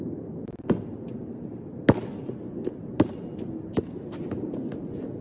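A basketball bouncing on an outdoor hard court: a handful of sharp, irregularly spaced thuds, the loudest about two seconds in.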